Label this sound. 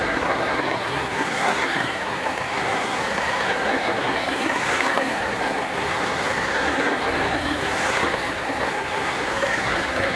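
model train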